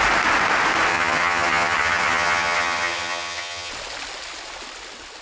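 Crowd applause, a dense patter of hand claps, fading out steadily over the last few seconds.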